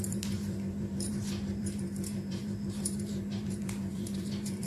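Dry corn husks crinkling and rustling faintly in the hands, in scattered small crackles, as thread is wound around the base of a husk rose. A steady low hum runs underneath.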